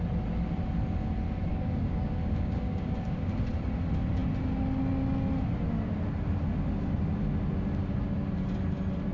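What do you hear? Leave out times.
Scania K270UB bus's rear-mounted five-cylinder diesel engine pulling along the road, heard from inside the passenger saloon, with a whine that rises and falls in pitch with road speed.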